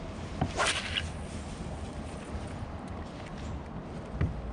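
Steady outdoor wind-and-water noise on the microphone, with a sharp knock, a short swishing whoosh just after it, and another sharp knock near the end.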